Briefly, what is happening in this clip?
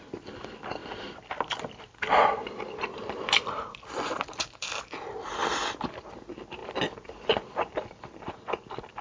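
Close-miked eating sounds: a person biting into and chewing a block of Spam coated in spicy mayo sauce, with many short mouth clicks throughout and a few louder spells of chewing.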